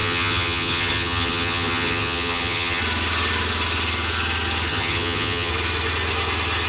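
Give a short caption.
Mobile Dimension Model 12 sawmill's engine running steadily while its large circular blade saws lengthwise through a log as the saw head is cranked along the track.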